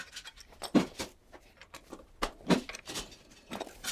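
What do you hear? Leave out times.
Scattered light clicks and knocks of a road bicycle being lifted, moved and handled, with a few duller thuds and footsteps among them.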